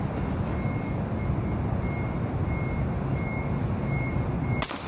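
Steady low rumble of a nearby vehicle with a faint backup alarm beeping about every two-thirds of a second; near the end a single sharp crack of an air rifle shot.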